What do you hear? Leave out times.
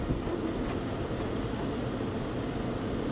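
Steady rumble of a car driving on a slushy, snow-covered road, heard from inside the cabin.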